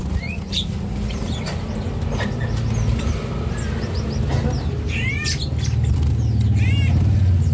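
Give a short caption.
Caged cinereous tits giving scattered short chirps.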